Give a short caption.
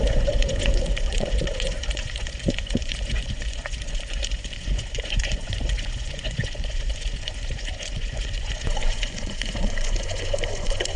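Underwater sound through a camera's waterproof housing while swimming over a coral reef.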